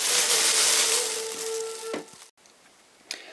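Thin plastic bag crinkling and rustling as it is handled, with a faint steady tone underneath, for about two seconds; then the sound cuts off suddenly and gives way to quiet room tone with a single click.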